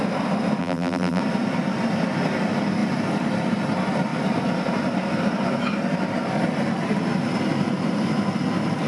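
Steady, loud rushing hum of restaurant kitchen equipment, even throughout with no clear beats or breaks.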